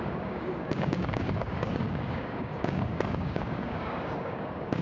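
Finale barrage of aerial firework shells launching and bursting at close range: a continuous dense rumble, broken by sharp cracks at irregular moments.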